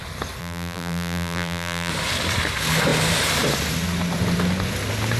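Off-road vehicle engine revving up and down under load as it is driven through mud, with a swell of rushing noise about halfway through and a few knocks.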